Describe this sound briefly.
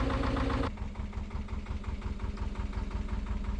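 Narrowboat's two-cylinder Lister diesel engine running under way with a rapid, even firing beat.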